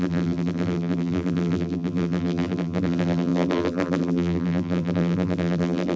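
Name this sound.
motorcycle engine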